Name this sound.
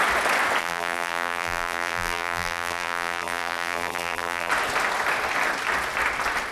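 audience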